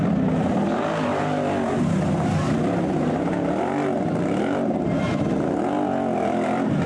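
Lifted mud-racing ATV engine revving up and down over and over, about once a second, as the quad churns through deep mud and water.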